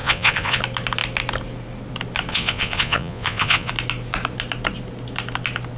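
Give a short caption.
Typing on a Keychron K4 V2 mechanical keyboard with Gateron Red linear switches: fast, continuous key clacks with a few brief pauses.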